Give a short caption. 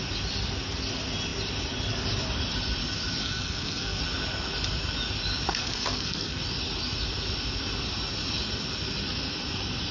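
Early-morning outdoor garden ambience: a steady low rumble and hiss with no clear single source.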